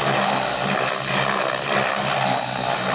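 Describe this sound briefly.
Outrage Fusion 50 RC helicopter flying 3D aerobatics: rotor blades chopping and whooshing over a high steady motor whine, the pitch and loudness rising and falling with each manoeuvre.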